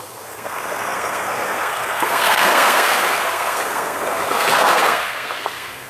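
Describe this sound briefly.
Ocean surf.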